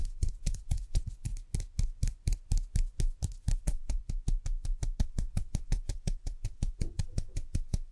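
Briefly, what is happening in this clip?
Close-up scratching on the wooden handle of a plunger with a knitted work glove, in rapid, even strokes.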